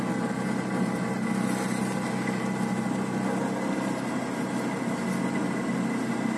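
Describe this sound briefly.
Small auto-rickshaw engine running steadily under way, heard from inside the open cabin, with road noise over it.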